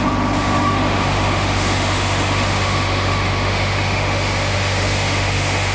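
Farmtrac 60 tractor's diesel engine running steadily under load as it pulls a Shaktiman 7-foot rotavator, whose blades churn through the soil.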